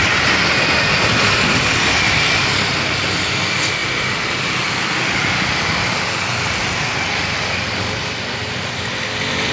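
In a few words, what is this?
truck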